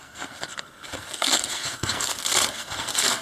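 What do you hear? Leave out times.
A dull knife sawing through polyethylene foam packaging in repeated short rasping strokes.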